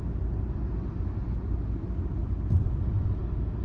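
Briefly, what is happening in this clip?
Steady low rumble of a car driving along the road, tyre and engine noise.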